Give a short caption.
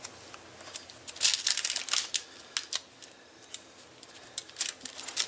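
Paper handling: scattered light clicks, taps and short rustles as foam adhesive dots are peeled off their backing and pressed onto a small cardstock square.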